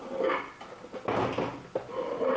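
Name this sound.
microwave oven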